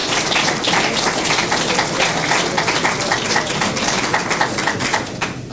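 Audience applauding, dense clapping that dies down near the end.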